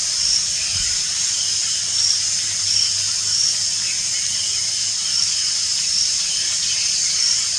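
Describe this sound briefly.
Outdoor wetland ambience: a steady high insect hiss with two short falling bird calls.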